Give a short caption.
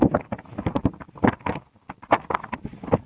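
Horses' hooves stepping and shuffling on the ground, an irregular run of short knocks.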